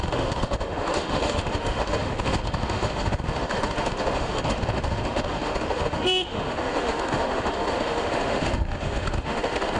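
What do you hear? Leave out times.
Motorcycle on the move: a loud, steady rush of engine and road noise with no break.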